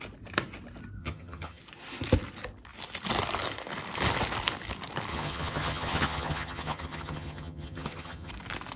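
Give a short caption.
Paper burger wrapper crinkling and rustling as a wrapped burger is handled and unwrapped.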